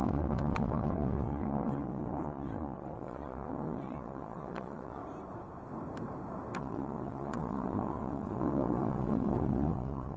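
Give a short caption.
Jet engine noise from Blue Angels jets flying past.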